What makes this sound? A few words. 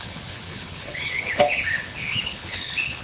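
bird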